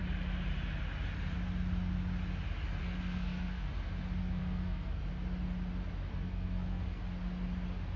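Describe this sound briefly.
Diesel locomotive engine running at low revs.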